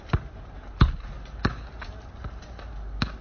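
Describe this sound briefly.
Football bouncing on paved ground.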